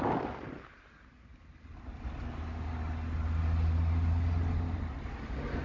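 Wind buffeting the microphone for the first moment, then, after a short lull, a car engine's steady low hum heard from inside the cabin while driving, swelling a little about three and a half seconds in and easing off again.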